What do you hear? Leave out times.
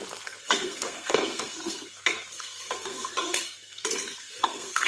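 A wooden spoon stirring mutton, ginger-garlic paste and oil in a metal pressure cooker pot. It knocks and scrapes against the sides in quick irregular strokes over a faint sizzle of frying.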